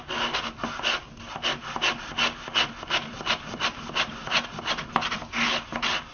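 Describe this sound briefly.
Hand sanding the edge of a wooden template with sandpaper on a block, smoothing it to the drawn line.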